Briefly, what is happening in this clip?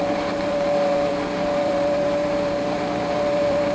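Tram Titan tube CB base station receiver hissing on an open channel between transmissions, with a steady hum-like tone held under the hiss.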